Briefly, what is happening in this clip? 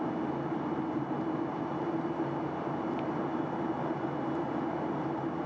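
Steady cabin noise inside a Boeing 737-800 in flight: the even drone of its CFM56-7B turbofan engines and the air rushing past the fuselage, with a strong low hum that never changes.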